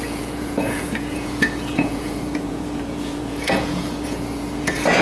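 A cast flywheel being turned and worked down onto a Kawasaki V-twin mower engine's crankshaft, giving a handful of sharp metallic clinks and knocks as it is lined up with the key groove; the loudest comes about four and a half seconds in. A faint steady hum runs underneath.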